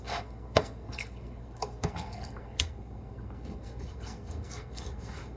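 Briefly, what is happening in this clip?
Kitchen knife slicing raw beef on a plastic cutting board: a scattering of light, irregular knocks as the blade strikes the board, over a faint steady low hum.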